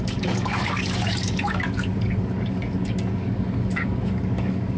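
Water splashing and dripping in a stainless bowl in the sink as a milkfish is rinsed and cleaned by hand, busiest in the first two seconds, then a few small clicks and drips. A steady low hum runs underneath.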